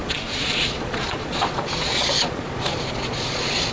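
Folded paper airplane being opened out and handled: the paper rustles and crinkles in several short scratchy bursts, with a few light clicks.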